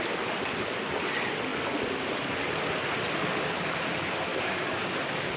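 Forest creek running, a steady rush of water, with a brief pitched sound near the end.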